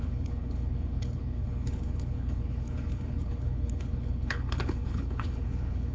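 Light clicks and ticks of plastic spice shakers being handled and shaken over raw chicken, with a few sharper clicks about four and a half seconds in, over a steady low hum.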